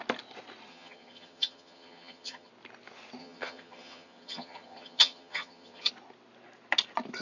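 A person chewing a mouthful of chili close to the microphone: irregular wet mouth clicks and smacks, the loudest about four and a half seconds in.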